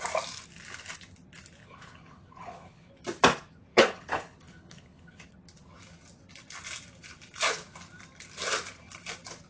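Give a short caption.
Wrapping of a trading-card hobby box being torn open and foil card packs handled, in irregular bursts of tearing and crinkling, with a few sharp clicks along the way.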